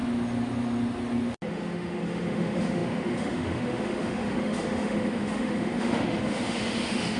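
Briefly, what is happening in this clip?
Large CNC lathe's boring tool cutting the bore of a heavy steel workpiece.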